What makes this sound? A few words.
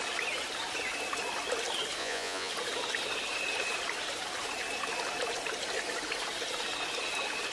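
water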